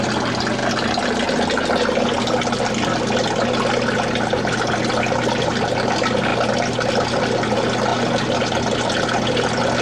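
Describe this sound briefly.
Steady running and splashing of water from a plaster model's waterfall, with a low steady hum underneath.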